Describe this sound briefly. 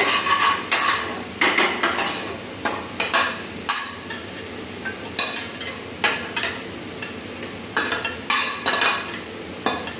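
Metal spatula scraping and knocking against a steel kadhai as cooked potato-and-vegetable stuffing is scooped out into a steel plate.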